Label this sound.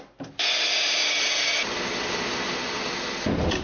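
bandsaw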